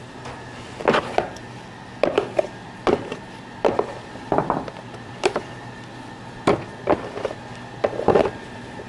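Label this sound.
dough handling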